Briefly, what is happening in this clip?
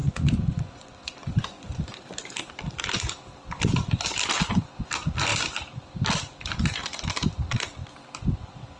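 A plastic-gloved hand squelches through a wet minced pork filling in a plastic bowl.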